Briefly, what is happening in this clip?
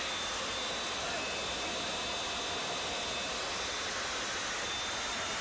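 RU-19A-300 turbojet engine running steadily: a loud jet roar with a high compressor whine.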